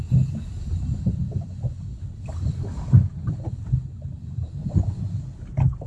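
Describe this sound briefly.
Water slapping and sloshing against the hull of a small fishing boat rocking in a choppy sea, with irregular low thumps and occasional sharper knocks.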